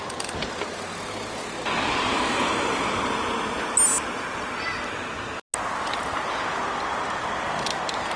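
Steady road and traffic noise heard while riding a bicycle: an even rush that gets louder about one and a half seconds in. The sound cuts out completely for a moment about five seconds in.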